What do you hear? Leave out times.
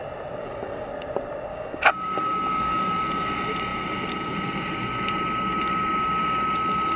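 Underwater sound picked up by a diver's camera at an offshore oil platform: a steady muffled hiss with faint tones.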